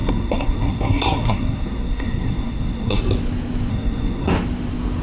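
Knife and fork clinking against a ceramic plate while cutting a pancake: a few faint, scattered clinks, a couple ringing briefly, and one louder knock near the end.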